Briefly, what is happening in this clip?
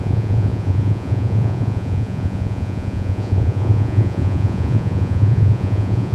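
A 2011 NABI 40-SFW transit bus's Cummins ISL9 diesel engine running under way, heard from aboard the bus.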